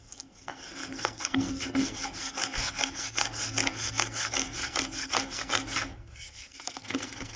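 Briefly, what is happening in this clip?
A toothbrush scrubs quickly back and forth over the grimy push-button switch contacts of a blender base.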